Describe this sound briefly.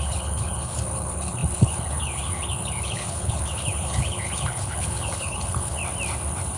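Puppies scrambling through tall grass: faint rustling and a few soft thumps.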